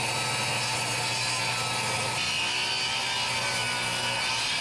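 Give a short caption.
Benchtop table saw running and ripping a long wooden board into thin strips.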